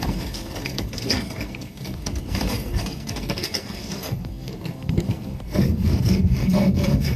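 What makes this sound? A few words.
hand saw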